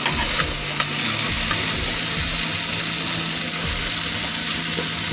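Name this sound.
frying pan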